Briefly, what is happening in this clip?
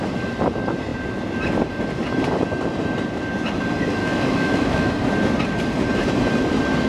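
Freight train's flatcars, loaded with wind turbine blades, rolling past: steady rumble of steel wheels on the rails with a clickety-clack over the rail joints. A thin, steady high tone sits under the rumble.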